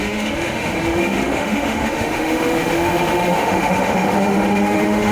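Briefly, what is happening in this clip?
Eahora Romeo 2 e-bike hub motor whining under throttle.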